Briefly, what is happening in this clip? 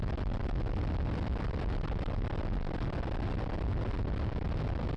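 Helicopter cabin noise in flight: the steady engine and rotor roar mixed with wind buffeting the microphone through the open door, so loud that it overloads the recording.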